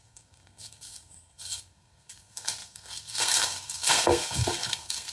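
Leaves and branches rustling as a long pole is pushed and jabbed up into the leafy branches of a sour orange tree, in scattered short rustles that grow louder and denser about three to five seconds in.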